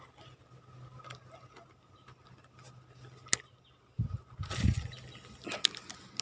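Spinning reel being cranked to retrieve a fishing lure, its gears giving a light run of ticks with a few sharp clicks. About halfway through come dull handling thumps, the camera rubbing against clothing.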